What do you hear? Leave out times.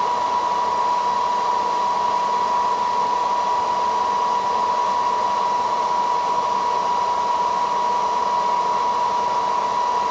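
Hair dryer running steadily.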